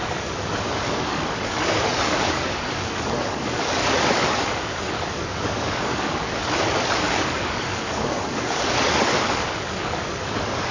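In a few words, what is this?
waves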